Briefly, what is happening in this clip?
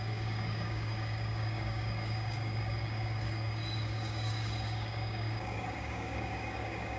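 Motorized pottery wheel running with a steady, low electric hum as clay is thrown on it.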